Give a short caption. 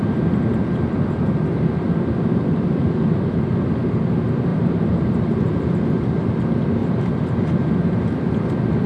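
Steady airliner cabin noise in flight: an even, low rush of engine and airflow noise with a thin steady tone above it.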